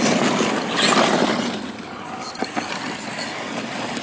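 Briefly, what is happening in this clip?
Two radio-controlled monster trucks racing over a dirt obstacle course: their drivetrains and tyres running, with repeated clattering knocks as they hit the ramps and land the jumps.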